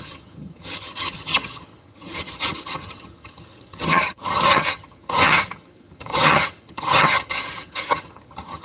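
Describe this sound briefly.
A kitchen knife cutting through an onion onto a wooden cutting board, a series of irregular chopping strokes.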